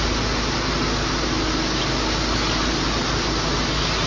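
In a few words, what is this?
car engine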